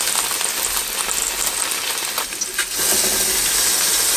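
Marinated chicken thighs sizzling on the hot grill grate of a Ninja Foodi Grill as tongs lift them off, with a few light clicks.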